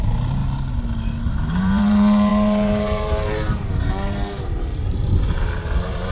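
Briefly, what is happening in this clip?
Radio-controlled aerobatic model airplane flying, its propeller engine note rising and falling repeatedly in pitch as it throttles through manoeuvres and makes passes.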